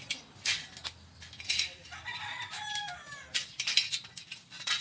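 A rooster crows once, about two seconds in, a call of about a second that falls in pitch at the end. Sharp metallic clicks and taps from steel being handled and measured come and go throughout.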